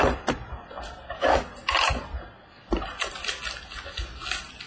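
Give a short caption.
Hands opening a Topps Museum Collection baseball card box and its foil-wrapped packs: wrappers rustling and crinkling in several spells, with many small clicks and taps of cardboard and cards.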